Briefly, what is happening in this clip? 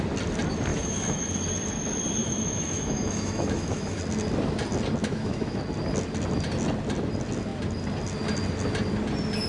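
Steam excursion train's steel wheels rolling on curving track, heard from an open passenger car.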